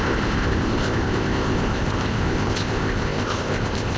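Steady rush of river water running over a shallow rocky riffle, with a few faint clicks in the second half.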